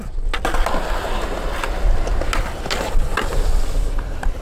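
Skateboard on concrete: urethane wheels rolling, broken by several sharp clacks of the board.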